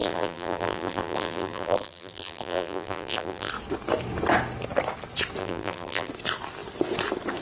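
Close-miked mouth sounds of a person chewing and biting saucy braised pig intestines: a run of irregular short clicks, the sharpest about one and a half seconds in.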